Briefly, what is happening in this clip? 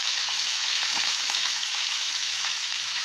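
Hot oil sizzling steadily in a frying pan as handfuls of ponnaganti (dwarf copperleaf) greens are dropped onto a fried tempering of dals, mustard seeds and red chillies, with occasional small pops and crackles.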